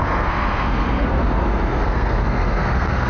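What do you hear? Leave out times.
City road traffic.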